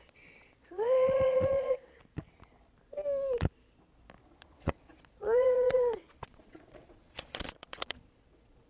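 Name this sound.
cat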